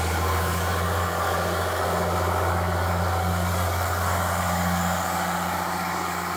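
International Harvester 826 Hydro tractor's engine idling with a steady, even low hum.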